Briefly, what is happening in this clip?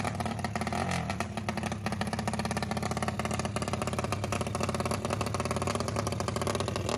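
Rusi TC motorcycle with its engine enlarged to 200cc, its air-cooled single-cylinder engine idling steadily through an aftermarket AUN exhaust, freshly kick-started.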